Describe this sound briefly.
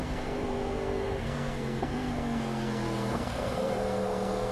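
2022 Yamaha R1's crossplane inline-four running through an SC-Project exhaust under way.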